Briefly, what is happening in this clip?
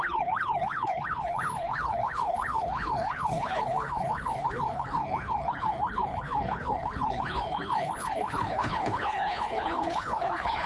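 Convoy escort vehicle's siren sounding a fast yelp.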